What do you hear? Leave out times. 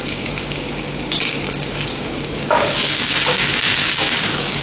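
Hot fried chicken pieces and their oil sizzling as they are moved with wooden spatulas onto steaming rice in the pot, with a few light taps of the spatulas.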